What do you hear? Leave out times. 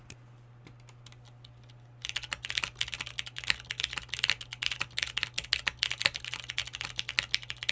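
Typing on a Geonworks Frog TKL mechanical keyboard with broken-in Cherry MX Brown tactile switches on a polycarbonate plate and CRP R4 keycaps: a dense, scratchy clatter of keystrokes.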